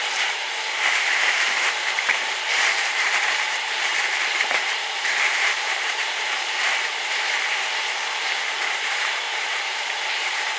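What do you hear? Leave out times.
Thin plastic shopping bag crinkling and rustling in irregular bursts as it is handled and opened, over a steady background hiss.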